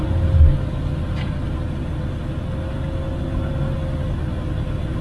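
Motorhome engine and road noise heard from inside the cab while driving slowly, a steady low rumble, with a low thump about half a second in.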